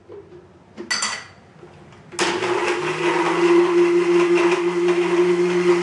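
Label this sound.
blender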